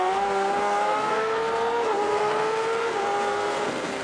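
A JSB1000 superbike's engine heard from on board, accelerating hard out of a corner. Its note rises steadily through the gears and drops back at two upshifts, about two and three seconds in, with wind rushing over the microphone.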